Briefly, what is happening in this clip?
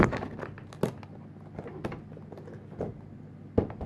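Cardboard power-supply box handled and turned over on a tabletop: scattered scrapes, taps and rustles.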